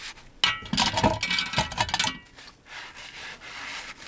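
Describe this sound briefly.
A soapy sponge scrubbing a stainless-steel cup and wooden chopsticks in a basin: continuous rubbing strokes.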